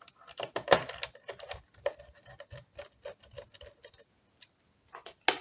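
Hand screwdriver clicking and tapping as screws are driven into a laptop's plastic bottom panel, in irregular small ticks. Louder knocks come about a second in and again near the end.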